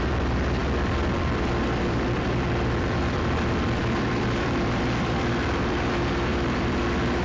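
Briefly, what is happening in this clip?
Compact tractor engine running steadily at working speed while mowing, loud and close from the driver's seat.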